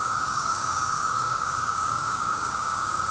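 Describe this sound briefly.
Chorus of Brood X periodical cicadas: a steady, unbroken high-pitched drone from many insects calling at once, with a fainter, wavering higher buzz above it.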